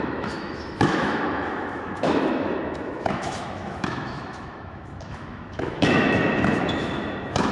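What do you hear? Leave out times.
Tennis rally in a large indoor hall.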